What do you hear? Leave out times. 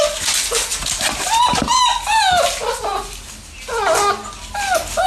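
Dog whining.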